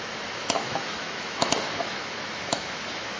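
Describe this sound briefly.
Computer mouse clicking.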